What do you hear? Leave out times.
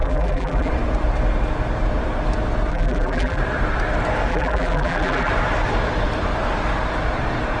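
Boeing 737 airliner's jet engines at takeoff thrust.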